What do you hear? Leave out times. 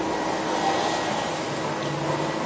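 Steady rushing background noise with a faint low hum in it, with no distinct event.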